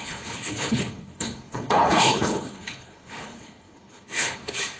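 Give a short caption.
Handsaw cutting through a gypsum plaster cornice strip.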